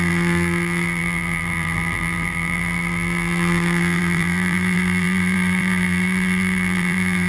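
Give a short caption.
Flex-wing microlight trike's engine and propeller droning steadily in cruising flight.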